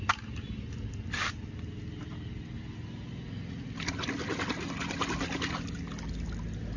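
Plastic toy bus swished back and forth through a tub of muddy water, splashing in a quick run about three and a half to five and a half seconds in, after a sharp click and a short splash earlier on. A low steady hum sits underneath and grows louder near the end.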